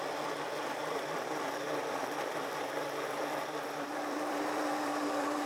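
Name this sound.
blender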